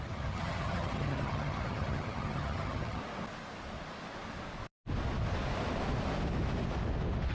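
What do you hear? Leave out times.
Ocean surf breaking and washing over rocks at the foot of sea cliffs, a steady rushing noise.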